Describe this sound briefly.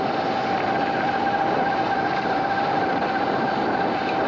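Electric bike motor whining under way.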